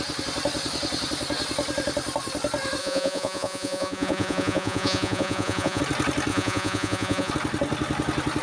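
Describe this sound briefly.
Engine-driven mobile circular sawmill running, its blade ripping lengthwise through a sengon (albizia) log.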